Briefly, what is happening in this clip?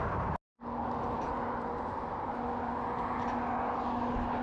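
Road traffic passing close by.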